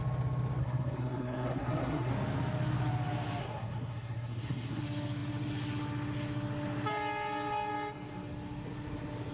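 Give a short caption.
An EMD WDP4 diesel-electric locomotive with a 16-cylinder two-stroke 710 engine runs past at speed with a passenger train.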